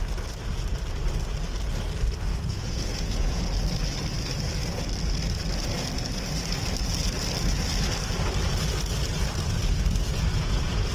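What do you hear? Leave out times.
Heavy rain falling on a car's roof and windshield, heard from inside the moving car, as a steady hiss over a low rumble of road and engine.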